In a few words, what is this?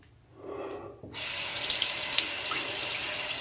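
straight razor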